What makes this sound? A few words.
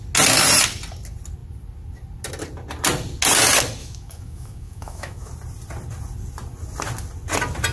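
cordless driver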